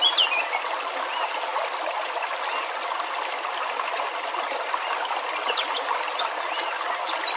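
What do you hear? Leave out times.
Small songbirds chirping in four short clusters of quick, high notes, over a steady, even hiss like running water.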